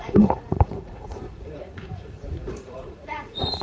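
A football kicked once, a single sharp thud just after the start, then faint field ambience. Near the end a referee's whistle starts a steady high blast, signalling the end of the first half.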